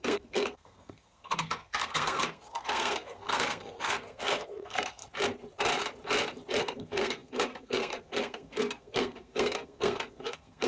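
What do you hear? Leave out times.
Close-up chewing of a dry chalk block.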